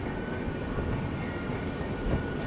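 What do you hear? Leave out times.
Double-decker passenger train running slowly as it brakes: a steady rumble from the wheels on the track.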